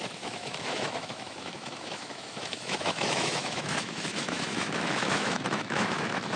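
Wind rushing and buffeting over the microphone of a motorcycle moving at road speed, with road noise underneath; the rush grows louder about three seconds in.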